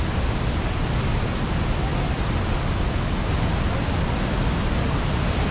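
Murchison Falls, the Nile forced through a narrow, steep gorge, rushing steadily with a deep, unbroken noise of falling water.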